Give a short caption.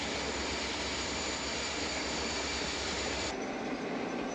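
EMD diesel-electric freight locomotives passing under power, their engines running together over the rumble of steel wheels on rail as the freight cars follow.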